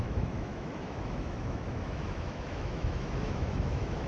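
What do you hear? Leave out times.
Ocean surf washing over rocks, with wind buffeting the microphone.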